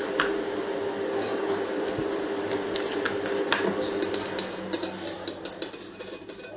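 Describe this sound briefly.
Metal palette knife scraping whipped cream around a cake on a metal cake turntable, with light metallic clinks and thin high ringing squeaks of metal on metal.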